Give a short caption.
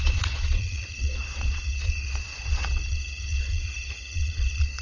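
Night insects chirring steadily in several high, even tones, over a low rumble.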